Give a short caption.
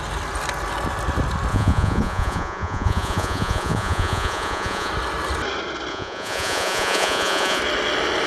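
1/16-scale RC Panzer IV tank driving over rough, rocky ground: its small gearbox motors whir and its tracks clatter and grind over stones.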